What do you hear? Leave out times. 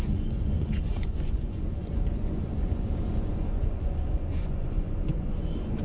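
A car driving, heard from inside the cabin: a steady low rumble of engine and road noise, with a few faint clicks and rattles.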